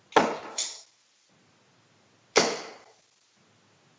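Two steel-tip darts thudding into a Winmau Blade 5 bristle dartboard, about two seconds apart, each a sharp hit with a short decaying tail.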